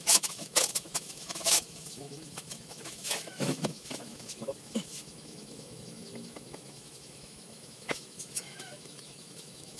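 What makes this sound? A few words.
knocking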